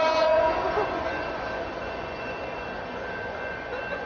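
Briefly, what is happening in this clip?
Diesel locomotive air horn on a CN SD60 sounding long, long, short, long, the grade-crossing signal, as three locomotives running light pass at speed. The horn drops slightly in pitch as the lead unit goes by, with a loud rush of engine and wheel noise at the pass.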